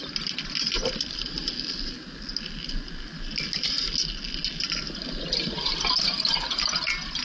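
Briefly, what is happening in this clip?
Underwater sound picked up by a camera in its housing during a rebreather wreck dive: dense, irregular crackling clicks over a faint steady hum. There are no exhaust bubbles.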